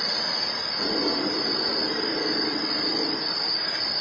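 Crickets chirring steadily in a high, even drone over a faint hiss, as picked up by an outdoor security camera's microphone. A faint low hum comes in about a second in and fades out after about three seconds.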